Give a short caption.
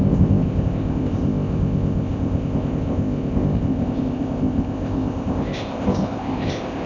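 Berlin U-Bahn F79.2 train running, heard from inside the passenger car: a steady rumble of wheels on rails.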